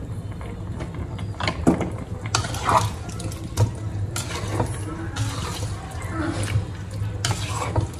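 Chicken and potatoes in a milky sauce being stirred and turned in a pan with a spatula: short irregular bursts of liquid sloshing, with light knocks of the spatula on the pan, over a low steady hum.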